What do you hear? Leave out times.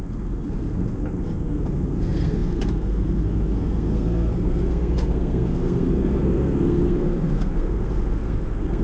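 Engine and road noise heard inside a van's cab while it drives.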